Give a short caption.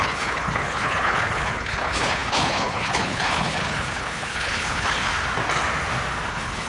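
Ice hockey skate blades scraping and carving on the ice, with irregular sharp clacks of sticks striking the puck and ice, over a steady low rumble.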